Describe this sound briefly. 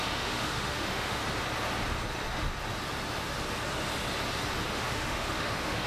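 Fire truck diesel engines running steadily, a low rumble under a hiss.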